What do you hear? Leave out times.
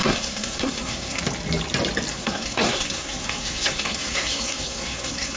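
Breaded green tomato slices sizzling in hot peanut oil in a cast-iron skillet, a steady hiss.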